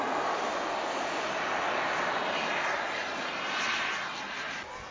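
Radio-controlled model jet flying overhead, its engine making a steady rushing jet noise that swells around the middle and then fades away near the end as the plane draws off.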